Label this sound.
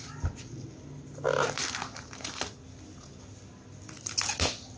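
plastic wrap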